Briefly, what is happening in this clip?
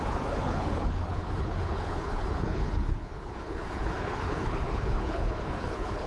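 Wind buffeting the microphone of a handlebar-mounted camera on a moving bicycle, a steady heavy rumble, mixed with road noise from car traffic going by.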